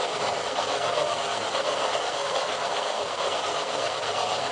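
Steady hiss of radio static from a ghost-hunting spirit box.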